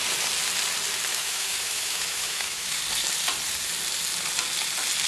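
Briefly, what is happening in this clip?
Sausages, steaks, potato slices and chicken skewers sizzling over the flames of a gas barbecue grill: a steady hiss of fat frying, with a few light clicks.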